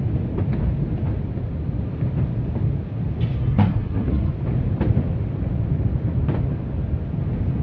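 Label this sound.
fireworks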